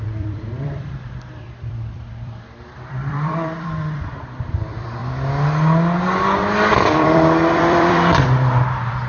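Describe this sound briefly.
Mercedes-AMG A45's turbocharged 2.0-litre four-cylinder on its stock exhaust, accelerating away through several gears: the pitch climbs and drops back at each shift.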